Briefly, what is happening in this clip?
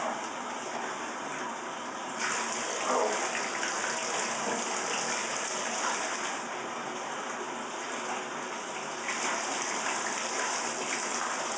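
Bath tap running steadily into a tub where a wet dog is being rinsed.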